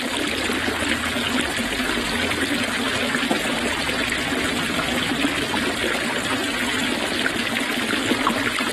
Schiltach, Deutschland - Schiltach, Market Place, Fountain
At the historical market place of the town. A warm and sunny spring evening. The sound of the water being spreaded out of 4 different water arms and two kids playing at the fountain.
soundmap d - social ambiences, water sounds and topographic feld recordings